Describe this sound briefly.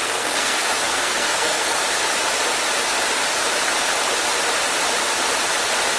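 A waterfall pouring over rock into a pool: a steady, unbroken rush of falling water.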